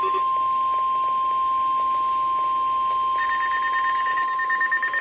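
Weather alert radios sounding their alert for an EAS test: a loud, steady high tone with a pulsing lower beep that stops about half a second in, then a second radio's rapid pulsing higher beep joining about three and a half seconds in.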